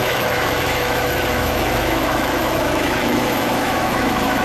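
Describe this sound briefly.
Airbus H135 P3 helicopter, with twin Pratt & Whitney PW206B3 turboshaft engines, running loudly with its rotors turning.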